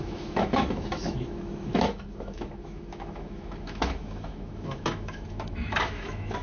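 Sharp metal and plastic knocks and clicks as a stand mixer's stainless steel bowl and clear plastic splash guard are handled and fitted onto the mixer: separate knocks spread through, with a quick cluster of them near the end.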